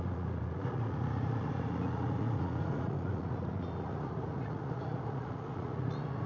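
Suzuki V-Strom 250 motorcycle's parallel-twin engine running steadily while riding, with wind and road noise.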